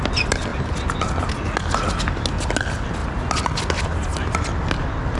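Pickleball paddles hitting a plastic ball in a rally: five sharp pops about a second apart, with fainter clicks in between.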